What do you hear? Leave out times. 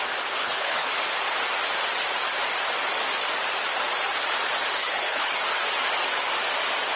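Fountain water pouring over a stone ledge and splashing into its basin.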